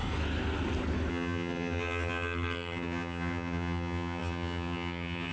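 Steady rumble of highway traffic going past, with a vehicle horn sounding for about a second a little over one and a half seconds in.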